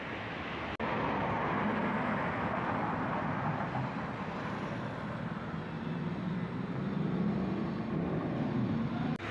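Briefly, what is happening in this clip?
Motorcycle engine running, a steady low rumble.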